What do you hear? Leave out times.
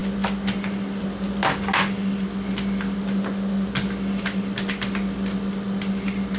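Bare foot dabbing paint onto a sheet of paper taped to the floor.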